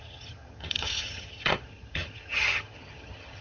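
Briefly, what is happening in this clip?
Small handling noises of beads and beading wire being worked by hand on a tabletop: light scraping and rustling.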